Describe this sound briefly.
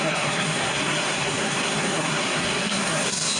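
A steady mechanical whir with a low hum, the workshop's ventilation running.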